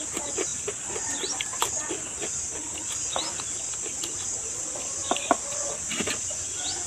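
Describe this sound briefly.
Chickens clucking now and then, over a steady high hiss, with a few sharp clicks.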